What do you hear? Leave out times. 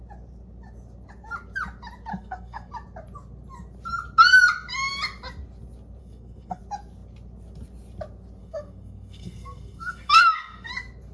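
Four-week-old puppies whimpering: a run of short, high, falling whines.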